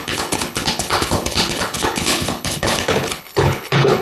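Oracle cards being shuffled and handled by hand: a rapid run of light card clicks and taps that stops about three and a half seconds in, followed by one more tap just before the end.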